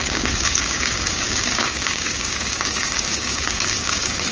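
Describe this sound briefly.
Thick-cut bacon slabs and maitake mushrooms frying in a hot pan: a steady sizzle with many small crackles and pops of spattering fat.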